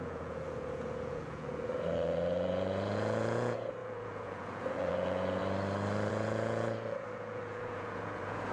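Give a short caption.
MINI Roadster's engine pulling hard.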